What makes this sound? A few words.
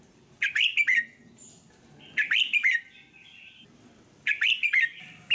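bulbul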